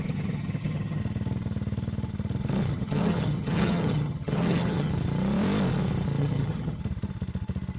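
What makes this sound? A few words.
motorcycle engine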